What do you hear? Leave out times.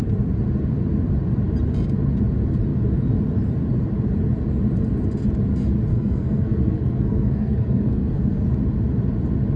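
Steady low rumble of a jet airliner in flight, heard from inside the cabin: the engines and the rush of air over the fuselage.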